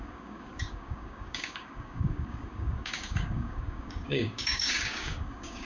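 Light clicks and taps of hands handling a plastic laptop body, with a dull thump a little after two seconds and a brief scraping rustle about five seconds in.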